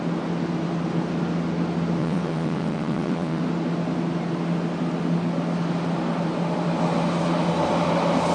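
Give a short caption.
Odakyu 1000-series electric train pulling out of a station.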